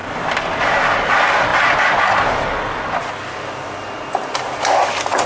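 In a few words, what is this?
pastry cutter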